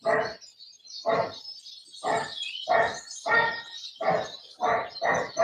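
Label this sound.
dog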